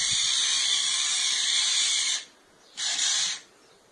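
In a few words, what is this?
toy tank motor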